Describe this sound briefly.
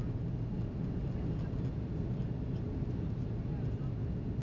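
Airliner cabin noise inside an Airbus A330-343: a loud, steady, low rumble of its Rolls-Royce Trent 700 engines and the airflow over the fuselage, heard from a window seat over the wing.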